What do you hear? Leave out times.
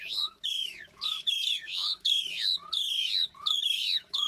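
Asian pied starlings calling.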